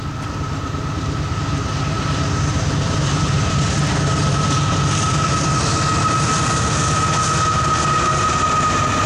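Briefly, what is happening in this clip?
Union Pacific freight train passing at track speed.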